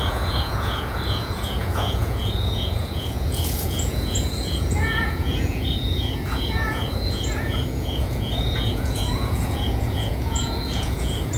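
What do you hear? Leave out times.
An insect chirping in a fast, even rhythm without a break, over a low steady rumble.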